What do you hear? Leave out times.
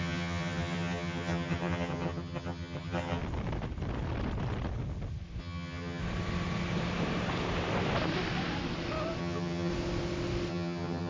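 Boat motor running steadily at speed with a constant droning hum, under the rush of water along the hull and wind on the microphone.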